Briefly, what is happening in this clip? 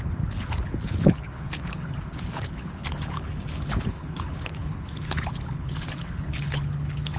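Rocky tidal flat exposed at low tide.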